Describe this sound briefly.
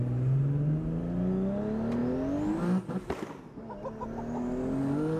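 Cast-iron 2JZ inline-six in a manual MK5 Supra under hard acceleration, heard from inside the cabin.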